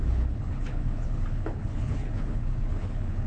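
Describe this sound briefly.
Steady low rumble of room noise picked up by the meeting-room microphones, with scattered short knocks and paper rustles as people get up from the tables and gather their papers.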